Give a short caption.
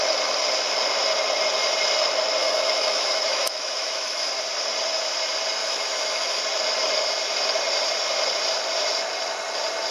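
Milling machine spindle running steadily at speed, spinning metal rod stock in a collet against a lathe bit clamped in the vise: the mill is being used as a makeshift lathe to turn down a drawbar. It makes a steady whir with a higher whine.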